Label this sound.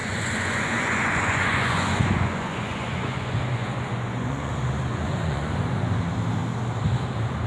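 traffic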